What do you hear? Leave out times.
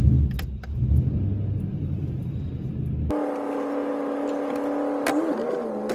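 Toyota Tundra's engine running, heard from inside the cab.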